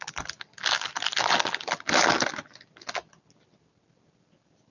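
Trading cards and foil pack wrappers rustling and crinkling as they are handled, a dense run of rustling over the first two and a half seconds, then a couple of light clicks about three seconds in.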